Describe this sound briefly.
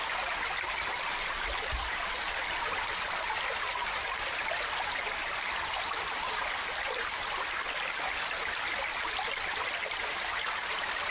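Steady sound of a running stream, water trickling and splashing evenly without a break, used as the masking track of a subliminal affirmation recording.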